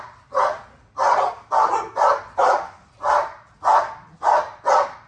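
A dog barking over and over, about two loud barks a second in an even run.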